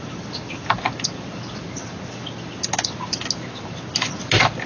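Computer keyboard keys tapped in short scattered clusters, the loudest a double clack about four and a half seconds in.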